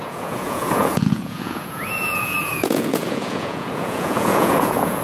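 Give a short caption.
Consumer fireworks cake (F2 battery) firing a string of shots with sharp bangs and crackle, a few whistling tones gliding through.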